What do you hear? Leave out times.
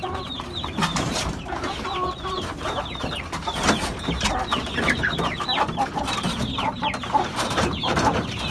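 Many caged chickens clucking and calling continuously at feeding time, with a few louder knocks and rattles as feed is scooped into plastic feed cups.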